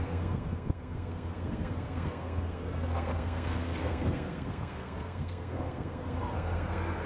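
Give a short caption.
Long-reach demolition excavator's diesel engine running steadily under load, with crunching and crumbling as its hydraulic jaws bite through concrete walls and rubble falls.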